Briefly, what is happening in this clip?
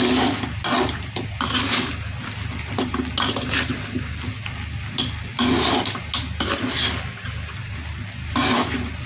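Spatula stirring and tossing fried battered squid in a wok, repeated scraping strokes against the pan with a light sizzle, mixing the salted-egg sauce evenly through the squid.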